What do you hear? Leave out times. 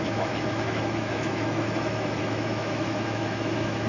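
Boeing 727-200 cockpit noise: steady engine and airflow noise with a low tone that slides slowly down in pitch.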